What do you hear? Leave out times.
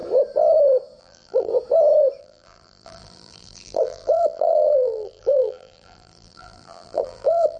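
Spotted dove cooing.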